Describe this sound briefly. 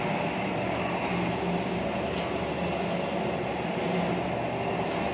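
Puffed-rice (muri) roasting machine running: its rotating drum gives a continuous rumble and rattle with a steady hum underneath.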